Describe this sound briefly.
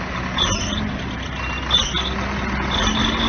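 Engine of an earthmoving machine working on land leveling, its pitch repeatedly rising and falling as the load changes. A high repeated beeping and a fast clattering run through it.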